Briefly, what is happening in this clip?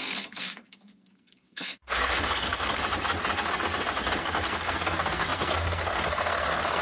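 Power tool cutting through the steel exhaust pipe to take off an old glass-pack muffler, in three runs.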